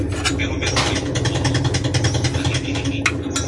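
Steady hum of the electric blower feeding air into a used-oil burner stove, running on low, with many irregular crackles and clicks over it.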